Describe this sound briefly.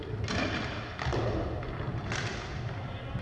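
Live sound of an inline hockey game in a large sports hall: many sharp clacks and thuds of sticks, puck and bodies against the boards, over scattered shouts from players and a low steady rumble.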